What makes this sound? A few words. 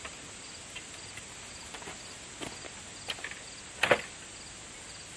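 hammer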